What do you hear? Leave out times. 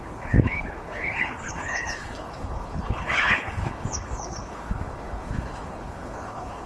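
Wild birds calling and singing: short, high chirps that sweep downward and repeat all the way through, with some louder calls between them. Now and then low thumps and rumbles, the loudest sounds, cut across them.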